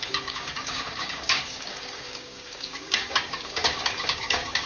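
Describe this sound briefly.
Eggs being beaten in a ceramic bowl with a metal utensil.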